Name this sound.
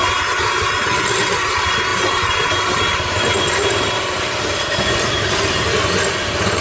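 hand mixer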